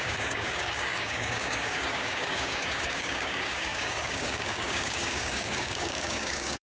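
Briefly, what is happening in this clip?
Model trains running on a layout's track: a steady rolling hiss of small wheels and motors.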